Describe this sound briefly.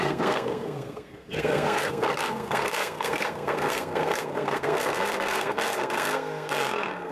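Mercedes-Benz C63 AMG's V8 being revved hard while standing still, loud through its quad exhaust.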